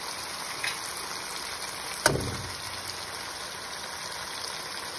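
Tomato-and-onion masala sizzling steadily in a frying pan as eggs are cracked into it, with one sharp knock a little over two seconds in from an egg being cracked against the pan.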